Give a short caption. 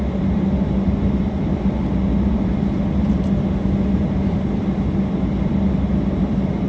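Cabin noise of a Boeing 737-800 taxiing to its stand, heard inside the cabin: its CFM56-7B engines at idle give a steady hum with a strong low drone.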